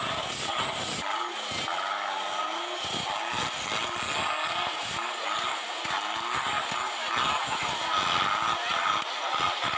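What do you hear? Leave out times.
Off-road competition vehicle engine revving up and down over and over, with voices in the background.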